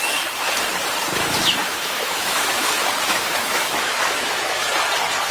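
Shallow river water rushing over a stony bed, a steady hiss of flowing water, with two brief faint high chirps in the first two seconds.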